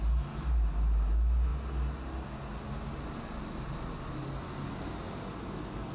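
Steady hum of distant road traffic, with a few loud low rumbles from about half a second to two seconds in.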